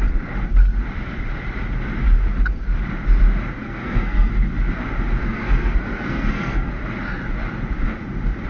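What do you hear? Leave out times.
Wind rushing and buffeting over a helmet camera's microphone as a horse gallops cross-country, with the irregular thud of hoofbeats underneath.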